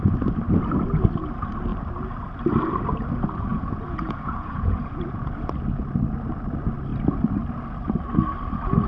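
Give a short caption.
Underwater sound picked up by a submerged camera: muffled, churning water noise with gurgling.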